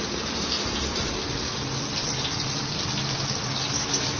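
Surmai (kingfish) steaks shallow-frying on an iron tawa over a gas burner: a steady sizzle with faint crackling.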